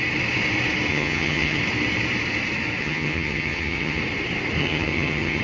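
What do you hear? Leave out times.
Steady wind rush and running noise from a vehicle moving along a road, with a few small clicks along the way.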